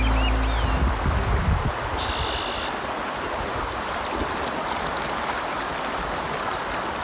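Steady rush of a fast-flowing creek, with a short high-pitched call about two and a half seconds in.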